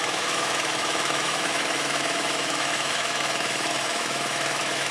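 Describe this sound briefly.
Longarm quilting machine running steadily as it free-motion stitches, a continuous mechanical hum with no pauses.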